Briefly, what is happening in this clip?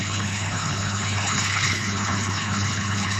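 Traditional Chinese medicine pill making machine running steadily.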